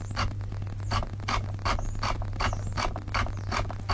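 Raymarine ST1000 tillerpilot's drive motor and pushrod mechanism working to apply a minus-10-degree course change. It makes an even run of short mechanical ticks, about four or five a second, with faint creaks.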